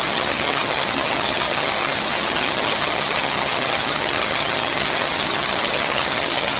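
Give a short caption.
Steady rushing of a swollen, muddy stream in flood, mixed with the patter of falling rain.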